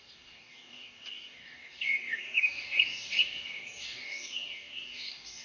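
Several birds chirping, with many short high calls overlapping; they grow louder about one and a half seconds in and are busiest through the middle.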